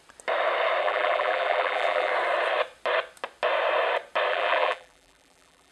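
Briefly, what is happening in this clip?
Risiton UV-ONE handheld transceiver's speaker hissing with receiver static as the radio scans.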